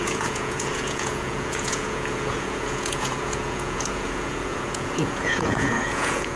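A person chewing food close to the microphone, with a few faint scattered clicks over a steady background hum. A short voiced sound, like a brief hum from the eater, comes about five and a half seconds in.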